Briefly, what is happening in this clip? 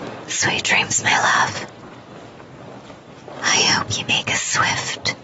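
A woman whispering three short phrases, with brief pauses between them.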